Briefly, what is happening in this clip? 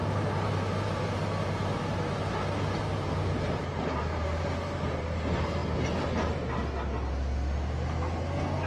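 Diesel engine of an earthmoving machine running steadily under working load, its low hum shifting a little as the load changes. A few short clanks and a faint high squeal come through over it.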